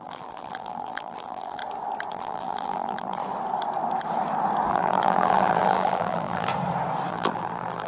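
A vehicle driving past on the road, its engine and tyre noise swelling to a peak about five and a half seconds in and then fading, with a few small clicks and knocks over it.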